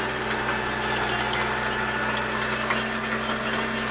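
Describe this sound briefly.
John Deere 6210 tractor's four-cylinder diesel engine running steadily at a constant pitch while pulling a mouldboard plough, heard from the cab. Occasional sharp ticks and rattles sound over the engine.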